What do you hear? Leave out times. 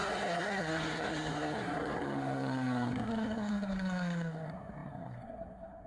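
Benelli TNT 150's single-cylinder engine held at the rev limiter in fifth gear at top speed, with wind rushing over the microphone.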